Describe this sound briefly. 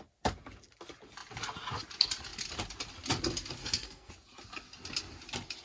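Accordion folding door being pulled along its track, its pleats clattering in a run of quick clicks and rattles.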